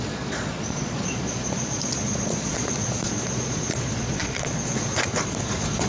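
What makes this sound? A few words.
insect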